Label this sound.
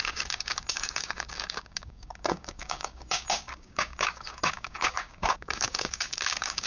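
plastic packaging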